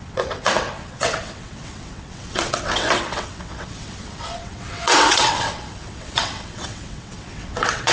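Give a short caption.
Mantistol LVP-230 9-inch vinyl flooring cutter being worked on vinyl planks.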